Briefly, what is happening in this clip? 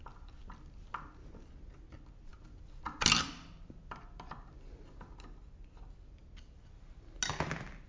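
Screwdriver backing a corroded idle adjusting screw out of a Farmall M carburetor body.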